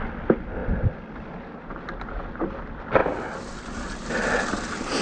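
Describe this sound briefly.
Specialized Fuse hardtail mountain bike rolling over a wet, rooty trail: steady tyre and trail noise with scattered sharp knocks and rattles from the bike.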